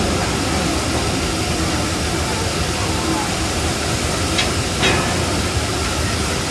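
Steady hiss of steam from the C62 steam locomotive standing under steam, with faint voices in the background. Two short, sharp metallic clicks come about four seconds in.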